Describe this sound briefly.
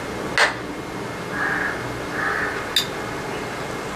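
LM3886 DC-servo amplifier board powering up, with its speaker-protection relay clicking in.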